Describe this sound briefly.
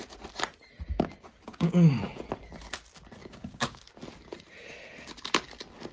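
Cardboard shipping box being cut and torn open by hand: irregular tearing and crinkling of the paperboard with scattered scrapes and knocks, broken by short pauses.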